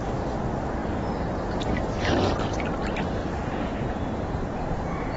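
Mute swan lifting its head out of the water while feeding: a brief splash and patter of water running off about two and a half seconds in, over a faint steady outdoor rumble.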